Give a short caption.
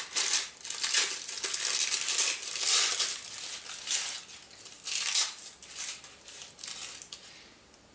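Thin collage paper rustling and crinkling as it is handled and pressed onto a waxy painting.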